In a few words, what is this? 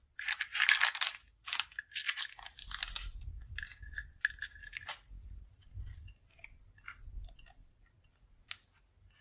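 plastic bag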